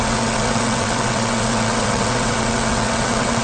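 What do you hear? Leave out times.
Steady hiss with a low electrical hum: the background noise of a voice recording.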